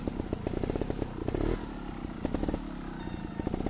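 Scorpa trials motorcycle engine running at low revs, an uneven stream of pops as the bike moves slowly over the section.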